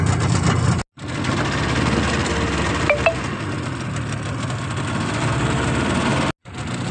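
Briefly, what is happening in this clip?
Passenger motorboat's engine running steadily, with two momentary breaks in the sound.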